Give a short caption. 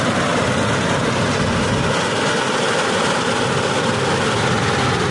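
Combine harvester running steadily while cutting a wheat crop, a dense, even machine noise.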